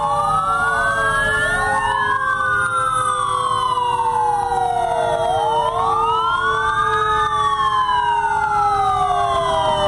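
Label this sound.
siren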